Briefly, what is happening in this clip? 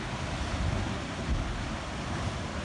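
Ocean surf washing steadily over a rocky shore and tide pools, with gusts of wind rumbling on the microphone.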